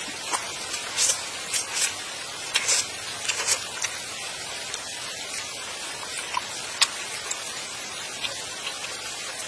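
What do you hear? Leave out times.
A person eating with chopsticks.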